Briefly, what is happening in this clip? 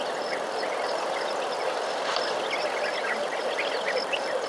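Outdoor bush ambience: insects keep up a steady high drone.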